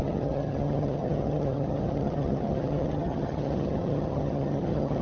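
Steady, loud rumbling noise inside a Taipei Metro (MRT) station, with a faint steady tone running through it.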